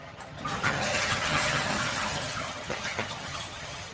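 Toilet flushing: a sudden rush of water about a second in that gradually dies away over the next couple of seconds.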